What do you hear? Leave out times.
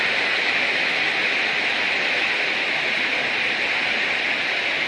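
Heavy rain pouring down, a dense, steady hiss with no breaks.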